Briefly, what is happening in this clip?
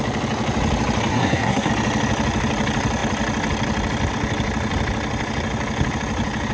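Cummins X15 inline-six diesel in a Kenworth T680 idling steadily.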